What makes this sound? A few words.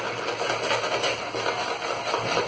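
shaving brush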